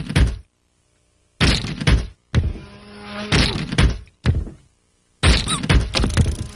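Car doors swung open into a fire hydrant and a metal pole, about six hard thunks with short rattling tails, roughly a second apart, the last a quick cluster of knocks. The doors are the Saturn Ion's dent-resistant polymer side panels taking the blows.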